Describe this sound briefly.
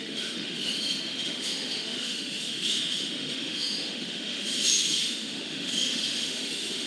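Double-stack intermodal freight cars rolling past on steel rails: a steady rumble of wheels and cars with a continuous high squeal from the wheels.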